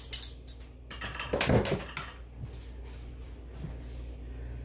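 Kitchen utensils being handled: a few sharp clicks, then a louder knock and clatter about one and a half seconds in, followed by faint small ticks.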